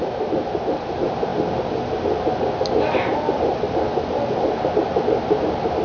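Handheld fetal Doppler monitor's speaker giving a steady whooshing, pulsing sound as its probe rests on a pregnant belly, picking up the mother's heartbeat.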